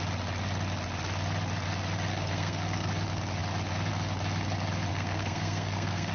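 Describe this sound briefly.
Outlaw 10.5 drag car's engine running steadily on stands.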